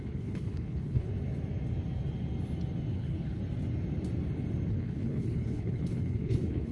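Steady, low cabin roar of a jet airliner in flight, heard from inside the cabin: engine and airflow noise.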